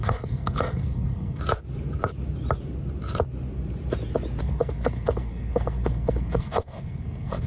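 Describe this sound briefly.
Steel cleaver chopping garlic cloves and ginger on a wooden cutting board: sharp single knocks of the blade on the wood.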